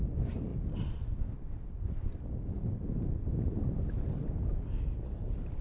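Steady, loud wind rumbling on the microphone over choppy water lapping close by.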